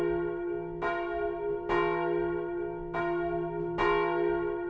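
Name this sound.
church bell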